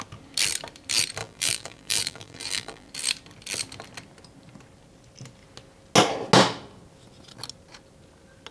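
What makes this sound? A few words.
ratchet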